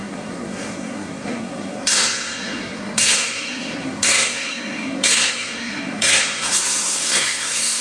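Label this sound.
hammer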